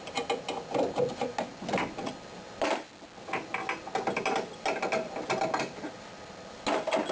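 Steel double flare tool being opened up by hand: small metallic clicks and rattles as the forcing screw is backed off, the flaring bar loosened and the yoke lifted off, with a sharper knock about two and a half seconds in and another near the end.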